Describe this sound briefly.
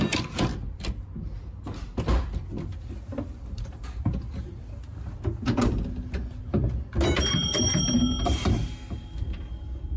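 Irregular knocks, clunks and rattles of fittings being handled inside a W-class tram, over a low steady rumble.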